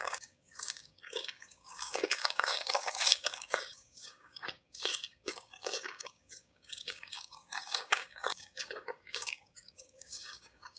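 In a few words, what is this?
chewing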